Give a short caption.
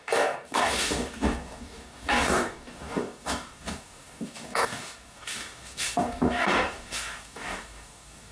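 Clamps and plywood panels handled with a string of knocks and clicks.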